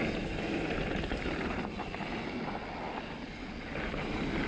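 Mountain bike rolling along a dirt trail: a steady rush of wind on the microphone and tyre noise with a low rumble, broken by a few short clicks and knocks from the bike.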